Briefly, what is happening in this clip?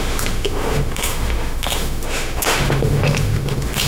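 Close-miked eating: irregular crisp, crunchy bites and chewing of fried Indian food.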